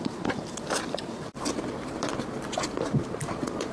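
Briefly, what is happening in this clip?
Close-miked eating of soft cream cake from a spoon: wet mouth smacks, sticky lip and tongue clicks and soft chewing in irregular short strokes.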